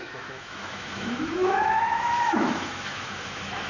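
A cow mooing once: one long call that rises in pitch, holds, then drops sharply near the end.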